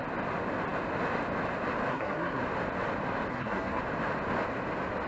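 Muddy floodwater of a typhoon-swollen river rushing past in a steady, even noise with no breaks.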